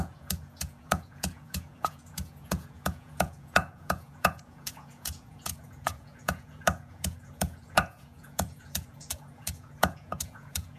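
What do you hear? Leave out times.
Wooden pestle pounding lemongrass paste in a heavy stone mortar.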